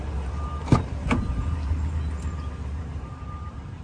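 A car door latch clicks sharply about a second in, with a second click just after, as the rear door of a 2023 Toyota 4Runner is opened. A faint beep repeats about once a second over a steady low hum.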